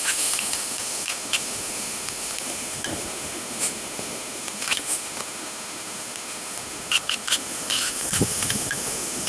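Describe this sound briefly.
Menemen pan over an open wood fire: a continuous sizzling hiss with many small crackles and pops.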